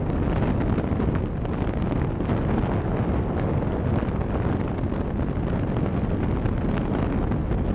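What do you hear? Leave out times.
Steady wind noise rumbling over the camera microphone on a Kawasaki sport motorcycle cruising at highway speed, with the engine and road noise buried under it.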